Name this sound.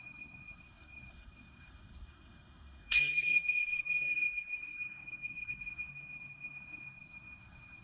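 bell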